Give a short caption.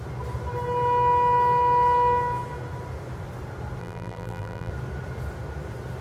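A steady low drone.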